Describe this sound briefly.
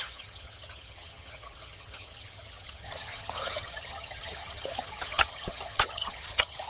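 Water trickling steadily.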